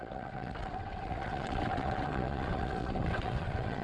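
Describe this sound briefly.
Wind buffeting the microphone over the sound of mountain bike tyres rolling fast on a dirt trail, with a few knocks from the bike over bumps.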